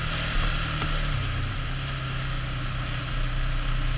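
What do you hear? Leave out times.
ATV engine running at trail-riding speed, its pitch rising and falling as the throttle is worked.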